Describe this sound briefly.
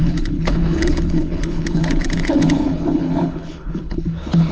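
Mountain bike rolling down a rocky dirt trail: tyres crunching over dirt and loose stones, with rapid clicking and rattling from the bike.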